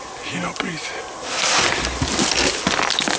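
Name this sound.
footsteps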